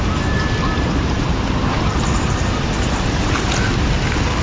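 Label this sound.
bird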